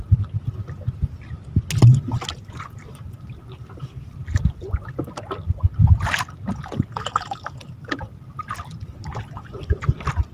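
Water lapping, dripping and sloshing around a small outrigger fishing boat, with scattered small knocks and one sharp knock about two seconds in.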